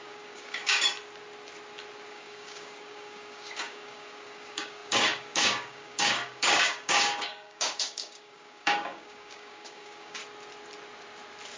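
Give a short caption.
Hammer blows folding a fusion-welded strip of 1 mm sheet steel in half over the edge of a steel welding table, a bend test of the weld. There are about a dozen strikes at an uneven pace.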